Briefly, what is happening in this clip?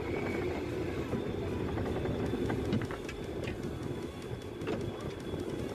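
Fishing boat under way: its engine runs with a steady rumble, mixed with the wash of the sea against the hull. There are a few knocks.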